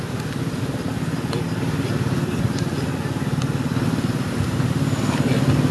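A small engine running steadily, a low even hum that grows a little louder, with a few faint clicks.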